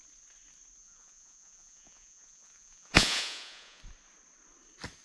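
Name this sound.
gunshot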